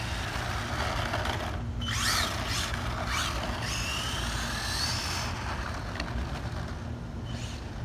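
Traxxas Ken Block radio-controlled drift car's electric motor whining, rising and falling in pitch with bursts of throttle. The whine is loudest about two to five seconds in and fades near the end as the car moves off.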